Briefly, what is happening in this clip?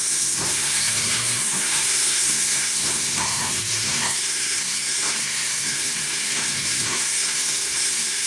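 Food sizzling in a frying pan on a gas stove, a steady frying hiss, with a few light taps of a utensil against the pan.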